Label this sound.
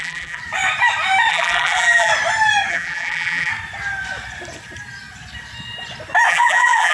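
rooster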